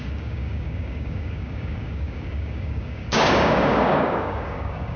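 A single blast from a KelTec KSG 12-gauge bullpup pump-action shotgun about three seconds in, followed by a long echo that fades over about a second and a half in the indoor range.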